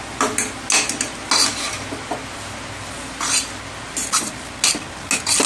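Flat metal spatula scraping and knocking against a stainless-steel kadai as a thick jackfruit and breadcrumb mixture is stirred. The strokes come in irregular clusters of sharp scrapes and clicks, busiest near the end.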